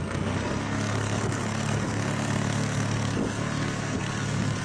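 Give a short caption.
Small outboard motor of a coaching launch running steadily.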